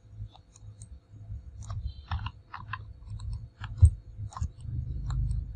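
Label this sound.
clicks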